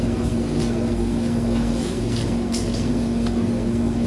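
Room tone in a small room: a steady low hum with a fainter higher tone over it, and a few faint small clicks.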